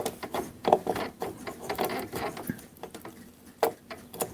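Old adhesive cutting strip being picked and peeled by hand out of the plastic channel of a Silhouette cutting machine: irregular small scratches and clicks, with one sharper click about three-quarters of the way through.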